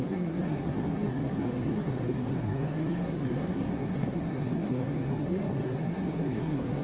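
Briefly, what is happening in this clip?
Steady cabin noise inside an Airbus A330-300 airliner in flight: a loud, even rumble of engines and airflow.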